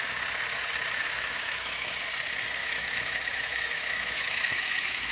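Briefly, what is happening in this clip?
Large 3D-printed pulse motor driven at 24 volts, running steadily at speed with a rattly whir.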